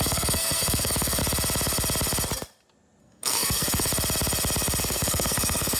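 A 1973 Johnson 25 hp outboard's electric starter cranking in two bursts of about two and a half seconds each, with the spark tester's gaps snapping rapidly. The snapping means both cylinders now fire, after a pitted new set of breaker points was replaced.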